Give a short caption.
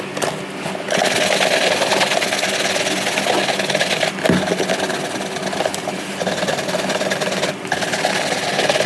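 Shoe brush bristles stroking back and forth over leather boots in a rough, repeated rhythm, the final brushing after polishing.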